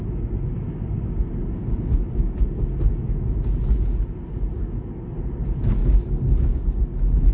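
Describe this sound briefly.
Steady low road and tyre rumble heard inside the cabin of a moving Tesla Model 3, an electric car with no engine sound.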